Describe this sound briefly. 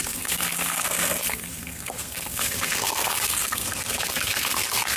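Dry sand-cement chunk crumbling between the hands, its gritty sand pouring and trickling into a tub of muddy water, with splashing and sloshing as the hands work the wet mud, in irregular bursts with short pauses.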